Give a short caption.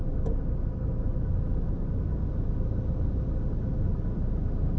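Steady low rumble of a car idling and creeping forward, heard from inside its cabin.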